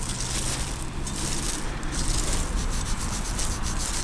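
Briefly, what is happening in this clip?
Gloved fingers rubbing and scraping soil off a worn, freshly dug coin, a rough, scratchy rubbing that goes on in short strokes throughout.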